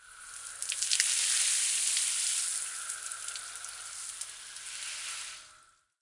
water sea spray E02
A hose spray nozzle spraying while passing the mic. Can be used as sweetener for sea spray hitting the deck of a ship.
hose, nozzle, sea-spray, ship, spray, water